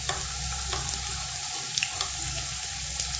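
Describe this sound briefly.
Potato samosas deep-frying in hot oil: a steady high sizzling hiss with scattered crackles and pops as they cook toward golden.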